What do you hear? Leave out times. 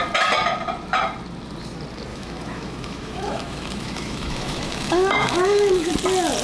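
Green beans sizzling in an oiled skillet on a gas stove.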